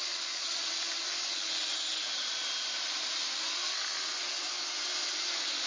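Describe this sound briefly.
INTERTOOL DT 2204 electric chainsaw switched on and cutting through a log, running continuously, its motor note wavering as the chain bites into the wood and recovers.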